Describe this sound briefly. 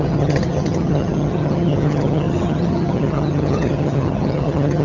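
Riverside ambience: a steady low rush of outdoor noise.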